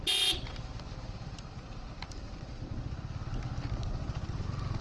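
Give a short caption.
Sport motorcycle engine running at low road speed.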